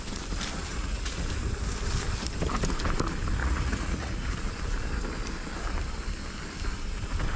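Mountain bike rolling downhill on loose, dry dirt singletrack: steady wind rush on the action camera's microphone over tyre crunch and scattered clicks and knocks from the bike rattling over the rough surface.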